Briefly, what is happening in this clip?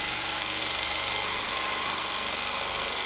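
Electric jigsaw cutting a wooden plank.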